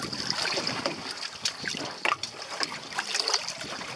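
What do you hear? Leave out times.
Wind buffeting the microphone over the rush and splash of water along the hull of a sailboat under way, an irregular noise with frequent crackles and gusts.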